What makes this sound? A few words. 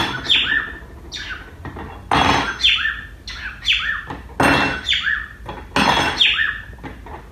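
spoon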